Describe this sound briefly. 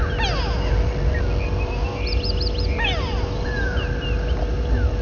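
Wild birds calling: many short chirps and repeated downward-sliding whistles, several birds overlapping, over a faint steady hum.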